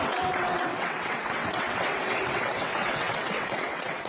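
Many people applauding together, a steady dense clapping that runs through the whole moment.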